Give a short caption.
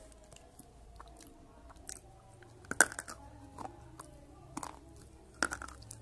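A person chewing a mouthful of slate pencil, with irregular sharp crunches as the brittle pieces break between the teeth.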